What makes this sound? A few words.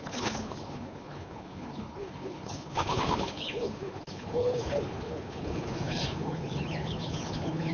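dove wings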